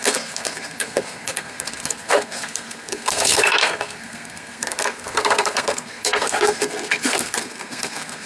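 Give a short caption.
Irregular clicks, taps and scrapes of a Hasee Slikroad Q310N laptop being taken apart by hand on a wooden bench: the keyboard pried up with a small tool and plastic and metal parts lifted and set down, with a few louder scraping sounds.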